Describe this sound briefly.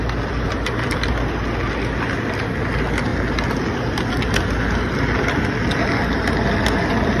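Model train rolling past on its track.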